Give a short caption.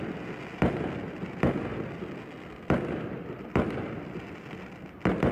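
Fireworks display: shells bursting with sharp bangs, each trailing off in a fading rumble.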